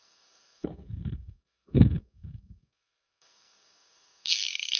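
A few dull low thuds in the first half, then a short scratchy stroke of a dry-erase marker on a whiteboard about a second before the end.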